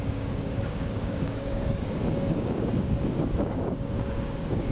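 JCB 457ZX wheel loader's diesel engine running steadily as the loader backs across a bunker of grass silage.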